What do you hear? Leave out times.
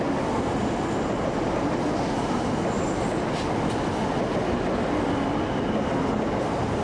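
A Shinkansen bullet train rolling slowly past on the tracks: a steady, even rumble and hiss of wheels on rail, with a few faint clicks from the wheels.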